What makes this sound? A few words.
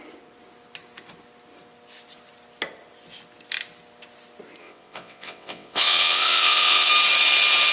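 power tool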